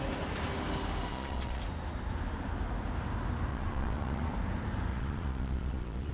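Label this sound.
diesel locomotive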